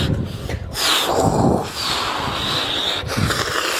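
Close rustling and handling noise on a handheld camera's microphone, with a breathy, scraping quality, as a baby is lifted and carried against the holder's shirt.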